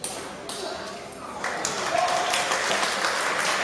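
Table tennis ball struck twice in the closing shots of a rally, sharp pings of the ball on paddle and table. About one and a half seconds in, spectators break into clapping and calling out over the won point, which is the loudest part.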